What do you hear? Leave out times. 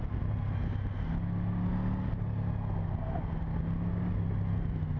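1992 Chevrolet Corvette's V8 on an autocross run, its revs climbing and dropping again and again as the car accelerates and lifts between the cones.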